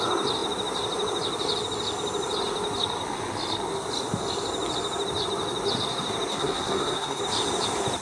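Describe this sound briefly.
Insects chirping.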